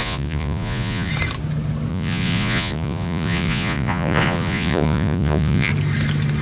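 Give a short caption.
Spinning reel being cranked as a hooked fish is fought and reeled in, with scattered clicks from the reel and rod, over a steady low hum.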